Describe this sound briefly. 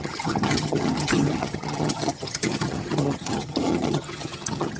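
Water slapping and splashing against the side of a small fibreglass boat, with many irregular short knocks.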